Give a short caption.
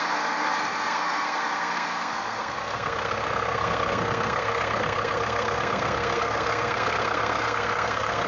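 Zetor Proxima tractor's diesel engine running steadily.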